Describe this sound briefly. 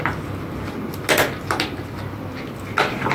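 A few light clicks and taps of things being handled on a table over faint room noise.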